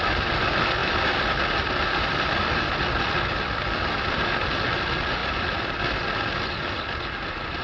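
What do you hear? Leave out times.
Rover Mini driving along at road speed, its engine running under a steady rush of wind and tyre noise picked up from outside the car.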